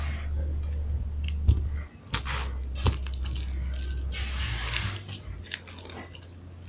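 Crinkled clear plastic wrapping being handled and picked at with the fingers, faint, with scattered small clicks and crackles and a longer crinkling rustle about four and a half seconds in.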